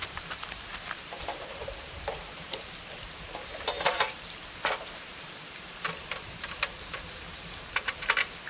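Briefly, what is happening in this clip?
Clicks, clacks and short rattles of a Maxbutane Fold Range folding butane camping stove being unfolded by hand, as its metal pot-support arms are swung out and locked and its lid flipped open.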